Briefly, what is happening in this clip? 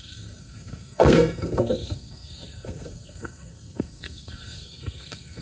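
A bundle of wooden poles dropped onto bare dirt.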